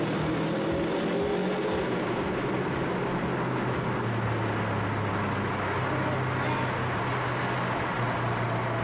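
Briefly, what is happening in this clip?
Car engine and road noise heard from inside the cabin while driving through a road tunnel. The engine note rises and falls several times with the throttle.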